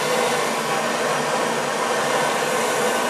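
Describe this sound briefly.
Handheld gas soldering torch burning with a steady hiss while heating a copper pipe fitting for a sweat-soldered joint.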